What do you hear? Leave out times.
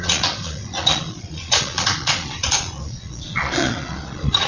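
Irregular clicks and light knocks from hands working on the front end of a Kymco Super Z 125 scooter during fairing assembly, over a steady low hum.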